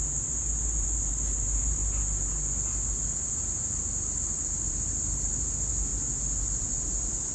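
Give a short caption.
Steady, high-pitched chorus of singing insects, unbroken and even in level.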